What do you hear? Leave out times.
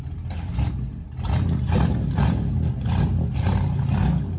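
Pickup truck engine revving hard in repeated surges as the truck claws up a steep muddy creek bank, easing off between pushes.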